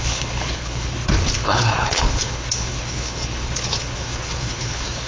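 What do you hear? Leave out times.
Plastic takeout containers clattering and knocking on a tabletop as they are moved and their lids taken off.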